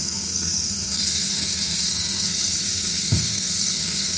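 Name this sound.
gas burner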